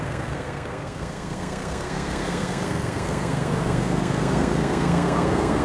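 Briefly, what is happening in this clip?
Road traffic running past.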